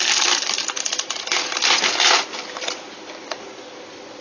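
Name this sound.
plastic wrap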